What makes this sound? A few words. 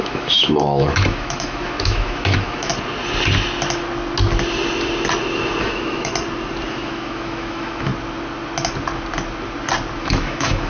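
computer keyboard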